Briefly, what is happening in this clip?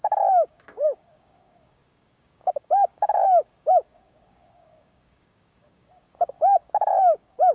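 Spotted dove cooing.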